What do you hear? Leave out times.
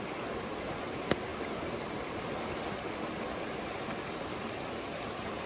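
Shallow mountain stream rushing over rocks.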